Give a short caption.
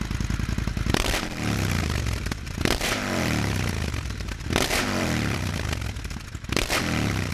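Triumph Thruxton 1200 parallel-twin engine breathing through a TEC Dueller 2-2 big-bore decat exhaust fitted with its loudest high-flow baffles.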